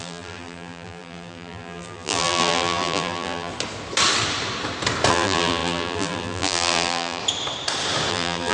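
Badminton rackets striking a shuttlecock in a rally: four sharp hits about two seconds apart, the first about two and a half seconds in, each echoing in a large hall, with lighter knocks between them.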